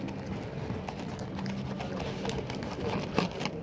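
A person chewing a mouthful of fried chicken sandwich topped with Cheetos, with faint wet mouth sounds and a few crisp crunches, two of them stronger in the second half.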